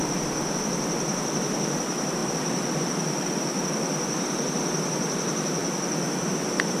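Steady, high-pitched chorus of insects trilling, with a couple of faint clicks about seven seconds in.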